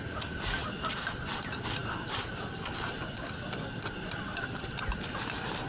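Wooden chopsticks tapping and scraping against a ceramic bowl as rice is shovelled from its rim into the mouth: a run of quick, irregular clicks.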